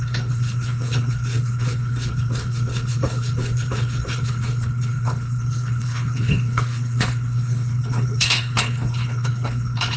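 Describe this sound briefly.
Hand screwdriver working Phillips-head screws into an engine fan shroud: faint scraping and light clicking.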